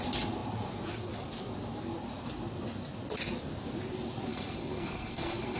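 Young racing pigeons cooing steadily in the loft, with a few sharp clacks, the loudest about three seconds in.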